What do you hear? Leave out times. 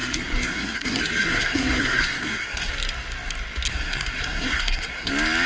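Dirt bike engine revving hard under load, its pitch climbing and dropping in repeated sweeps as the rider works the throttle and gears.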